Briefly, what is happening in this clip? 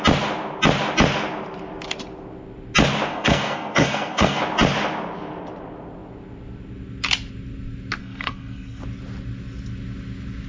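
Sig Sauer P320 Spectre Comp pistol firing.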